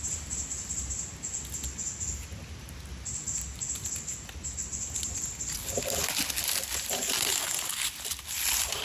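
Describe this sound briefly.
Dry leaf litter rustling and crackling as hands dig into the forest floor and pull up mushrooms.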